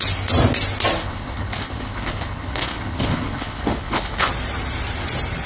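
Gas hob's electric spark igniter clicking rapidly as a burner is lit, about four clicks a second for a second and a half, followed by a few fainter clicks.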